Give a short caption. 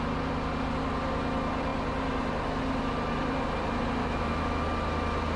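Claas Lexion 760 combine harvester's diesel engine running steadily while the combine drives into a shed.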